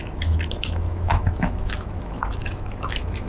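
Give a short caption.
A Shiba Inu chewing dried chicken jerky, with many irregular crunches and bites.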